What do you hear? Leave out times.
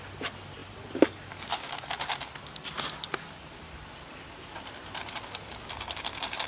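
Clear plastic food container being handled for stray cats: two sharp clicks.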